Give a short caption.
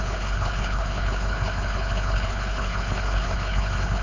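Smittybilt 2781 12-volt air compressor running steadily while inflating a truck tire, over a truck engine idling.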